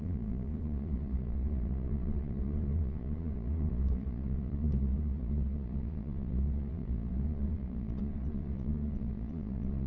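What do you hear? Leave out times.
A car being driven: steady low rumble of engine and road noise.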